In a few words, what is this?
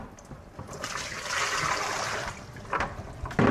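hose water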